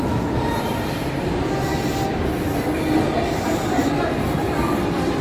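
Steady interior ambience of a shopping mall concourse: a continuous low rumble with faint distant voices.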